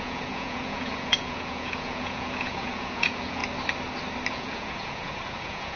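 Light metal clinks from a manual transmission's shift fork and selector rod assembly being handled. There is one sharp clink a little over a second in, then a quick cluster of about four lighter clinks a couple of seconds later. Under them runs a steady low background hum that stops a little before the end.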